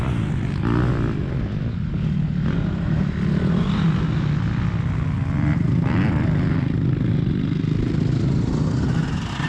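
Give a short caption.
Motocross bikes' engines revving hard and easing off as they ride the track, several overlapping, their pitch rising and falling over and over.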